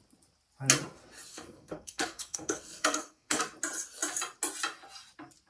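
Eating at the table: forks clinking and scraping on plates, along with chewing, in a quick irregular run of short clicks from about half a second in.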